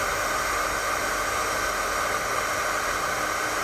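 Electric heat gun blowing hot air steadily, shrinking heat-shrink butt connectors to seal crimped wire joints.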